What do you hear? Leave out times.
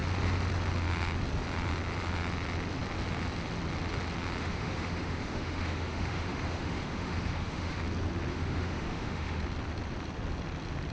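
Multiplex FunCub RC plane's electric motor and propeller running, heard from a camera on the airframe, mixed with steady wind rush over the microphone.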